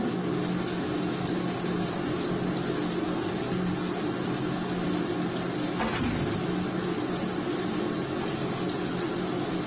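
Onion-tomato masala sizzling steadily in an iron kadhai over a gas flame, over a low steady hum. A brief louder rush of noise comes about six seconds in.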